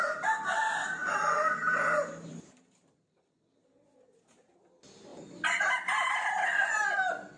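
A rooster crowing twice, each crow a long call of about two and a half seconds, the second starting about five seconds in.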